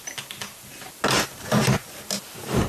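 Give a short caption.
Router bits and a wrench clinking and knocking as a router bit is changed in a router motor: a run of irregular metallic clinks and knocks.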